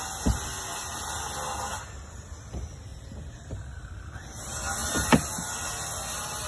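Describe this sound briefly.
Pneumatic nail gun fastening roofing underlayment.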